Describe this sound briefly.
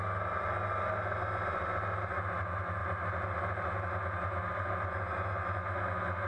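Quadcopter drone's four electric motors and propellers running steadily in flight, heard from the camera mounted on the drone: a constant buzz with a high whine whose pitch wavers slightly.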